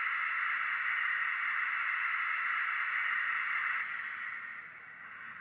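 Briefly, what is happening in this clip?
Steam locomotive safety valve blowing off, a recorded sound played by the DCC sound decoder of a Bachmann GWR 94XX pannier tank model through its small onboard speaker.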